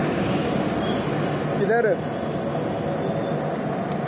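Steady rushing noise of riding a bicycle along a city street, wind on a hand-held microphone mixed with road noise, broken by one short spoken call about two seconds in.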